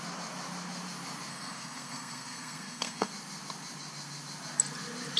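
A handful of light plastic clicks and taps from a funnel and measuring jug being handled, two about two and a half seconds in and two more near the end, over a steady background hiss.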